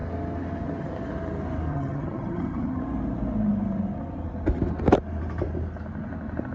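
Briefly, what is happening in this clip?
Compact track loader's diesel engine running under load, its pitch rising and falling as it works.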